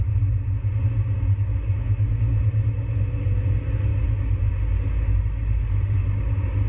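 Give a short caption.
Mazda NB Miata's four-cylinder engine heard from inside the cabin, its pitch rising and falling as the car accelerates and slows, over a steady low road drone.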